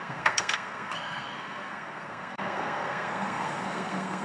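Steady rushing background noise with a faint hum, getting a little louder about halfway through. A few sharp clicks come about half a second in as a laptop logic board is handled and set down on the bench.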